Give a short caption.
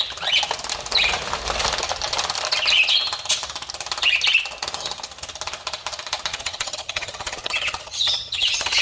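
Budgie wings flapping rapidly against a plastic tray, with bouts of harsh budgie squawking and chirping.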